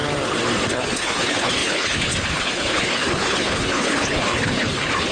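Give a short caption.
Miniature railway train hauled by a miniature Intercity 125 locomotive running along the track, a steady loud running noise.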